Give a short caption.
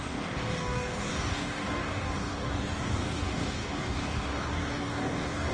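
Combine harvester running steadily while harvesting soybeans: a continuous engine drone with a few steady held tones over it.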